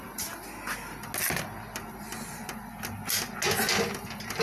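Several sharp clicks and knocks from a plastic food tub being handled: one cluster about one and a half seconds in, then more between three and four seconds in.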